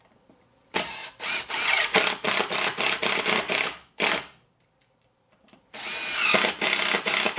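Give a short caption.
Cordless drill-driver driving screws into hardwood, in three runs of quick stop-start spurts of the motor with short pauses between them.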